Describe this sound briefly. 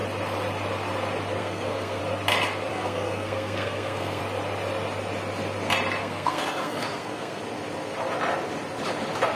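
Short metallic clicks and knocks as a tool works the wood lathe's brass chuck, over a steady low hum.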